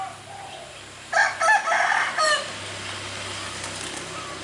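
A rooster crowing once, a loud call beginning about one and a half seconds in and lasting just over a second, ending on a falling note.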